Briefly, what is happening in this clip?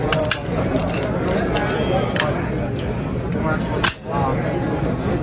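Sharp metallic clicks and clacks as a folding rifle is swung open and locked into firing position.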